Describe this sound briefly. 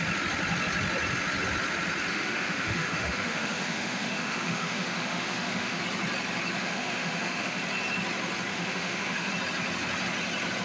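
Perkins four-cylinder diesel engine of a 40 kVA generator set running steadily after a cold start.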